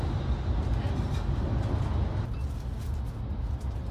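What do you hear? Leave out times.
Steady low rumble and rushing noise of a Hayabusa shinkansen running at speed, heard inside the passenger cabin.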